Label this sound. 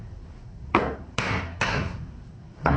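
hammer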